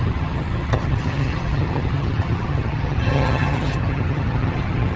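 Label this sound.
traffic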